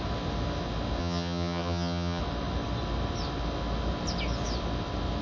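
Small songbirds chirping: about half a dozen short, high calls that slide downward, scattered irregularly, over a steady low background rumble.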